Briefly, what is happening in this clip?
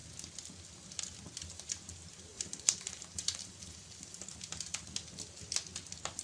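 Wood fire crackling in a fireplace: irregular pops and snaps over a low steady rumble.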